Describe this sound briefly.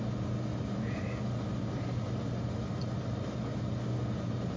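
ProTemp Sun-Stream PT-70-SS radiant kerosene heater lit and running: a steady rush from its fan motor and burner over a constant low hum.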